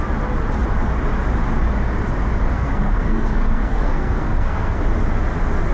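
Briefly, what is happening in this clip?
Steady city road traffic.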